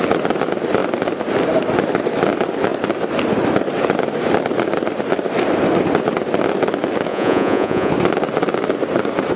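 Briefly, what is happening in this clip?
Fireworks display: a dense, continuous barrage of aerial shell bursts and crackling.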